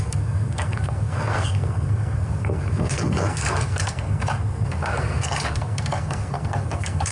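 Irregular clicking and tapping of typing on a computer keyboard, over a steady low hum that drops away near the end.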